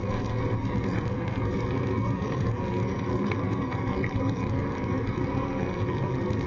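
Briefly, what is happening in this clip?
Steady low rumble of wind and road vibration from riding a bicycle on asphalt, picked up by a handlebar-mounted GoPro.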